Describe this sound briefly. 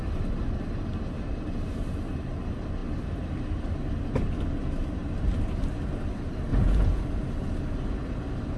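A car driving along a paved road, with a steady low rumble of road and engine noise.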